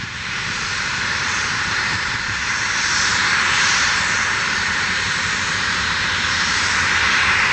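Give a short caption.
The twin Pratt & Whitney PW617F turbofans of an Embraer Phenom 100 business jet running at takeoff power through the takeoff roll, liftoff and climb-out.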